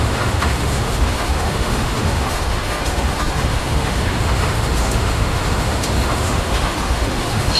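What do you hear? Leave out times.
Steady rain falling.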